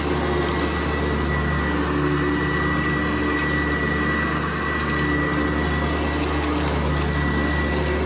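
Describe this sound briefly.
Hoover Convertible U4101 upright vacuum running on carpet: a steady motor hum with a high whine.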